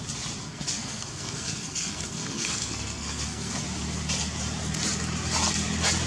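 A motor vehicle's engine hum comes in about halfway through and grows steadily louder, over an outdoor hiss with a few short crackles.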